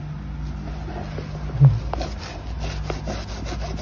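A cleaning wipe rubbed quickly back and forth along a sneaker's rubber midsole, a scratchy scrubbing in repeated short strokes as the yellowing is wiped off. A brief low thump about two seconds in.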